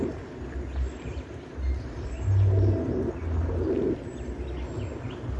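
A dove cooing: a series of low hoots, each about half a second long, repeated a few times, with faint high chirps of small birds behind it.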